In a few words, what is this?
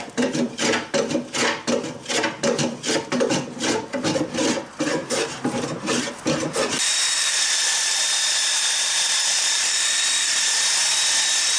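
woodworking tools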